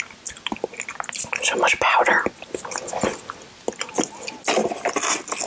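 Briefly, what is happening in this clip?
Close-miked chewing and wet mouth sounds of someone eating soft mango mochi ice cream: many small clicks and smacks, with several louder stretches of chewing.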